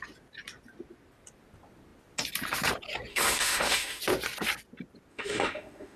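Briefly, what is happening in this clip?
Scattered rustling and handling noises in short bursts.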